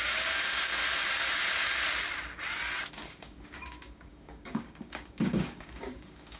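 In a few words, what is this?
drill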